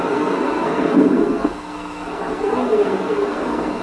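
Indistinct, muffled voices over a steady hum and noise, too unclear for any words to be made out.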